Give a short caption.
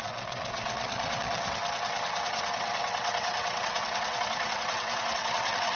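Electric household sewing machine stitching a fabric seam, a fast, even rattle of the needle.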